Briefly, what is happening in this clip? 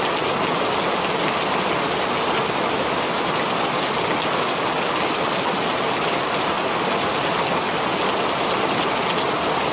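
Recorded rain ambience: a steady, even hiss of falling rain with no breaks or changes, used as the calm background track of a subliminal recording.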